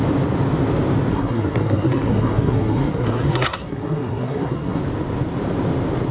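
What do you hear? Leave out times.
Car driving, heard from inside the cabin: steady low road and engine noise.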